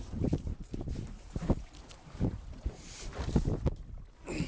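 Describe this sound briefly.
Wind buffeting the microphone on a small sailboat under way, over water splashing along the hull, in irregular gusts, with a few knocks as the sailor moves his weight aft on the deck.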